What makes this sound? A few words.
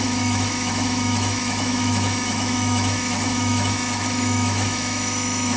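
hammer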